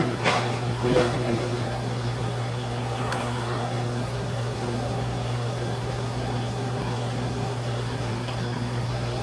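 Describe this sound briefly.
A bite into crispy fried chicken and chewing.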